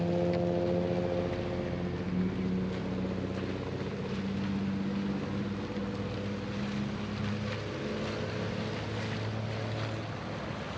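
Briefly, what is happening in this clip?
Cars' engines accelerating away one after another.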